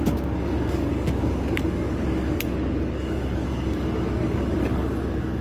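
Steady low rumble of an aircraft engine running on the apron, with a few light clicks and knocks.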